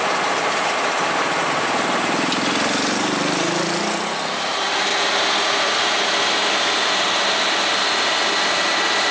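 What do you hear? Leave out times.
Heavy truck's diesel engine idling steadily.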